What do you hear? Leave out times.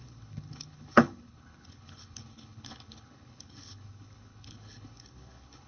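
Gloved hands handling a painted water-bottle tumbler while spreading epoxy: faint rubbing and rustling.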